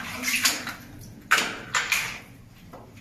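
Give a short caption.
Water splashing and sloshing in irregular bursts, as when someone wades through a flooded mine passage.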